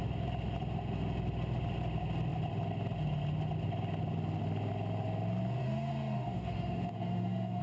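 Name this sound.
race car engine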